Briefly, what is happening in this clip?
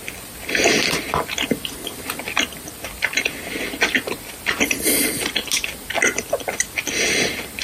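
A person chewing a jelly bean with the mouth closed: faint, scattered wet clicks and smacks.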